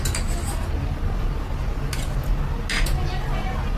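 Kitchen utensils clinking and tapping against a nonstick frying pan of vegetables, a few light clicks at first and one sharper click about three seconds in, over a steady low hum.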